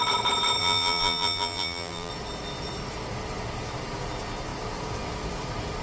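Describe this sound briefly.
Metal lathe turning a steel bearing cup, the cutting tool scraping across the spinning face with a high, ringing squeal and a fast flutter.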